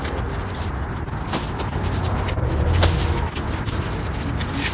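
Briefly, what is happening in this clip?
Dry, frost-damaged daylily leaves rustling and crackling as they are gathered by hand and snipped with pruning shears.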